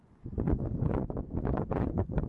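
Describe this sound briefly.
Wind buffeting the camera microphone in gusts.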